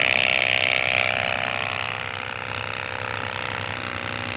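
Electric water pump running with a steady mechanical whir, getting quieter over the first two seconds and then holding steady.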